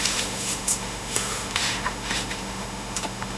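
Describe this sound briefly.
Small handling sounds of phone parts and hand tools on a repair bench: soft rustles and light taps.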